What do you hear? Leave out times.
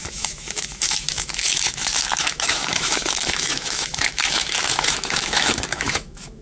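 Cellophane and paper wrapping of a trading-card rack pack crinkling and tearing as it is opened by hand and the cards are pulled out.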